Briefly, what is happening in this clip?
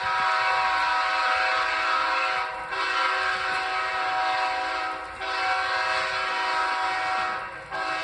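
Air horn of a GE ES44AC diesel-electric locomotive, sounding a chord of several notes in long blasts with about eight short breaks.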